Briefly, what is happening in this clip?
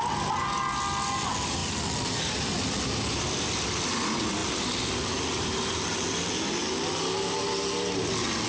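Several demolition derby cars' engines revving up and down over one another, with the steady din of a grandstand crowd underneath.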